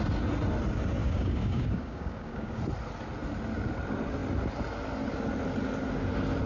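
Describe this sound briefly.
JCB 214 backhoe loader's diesel engine running, its pitch rising and falling.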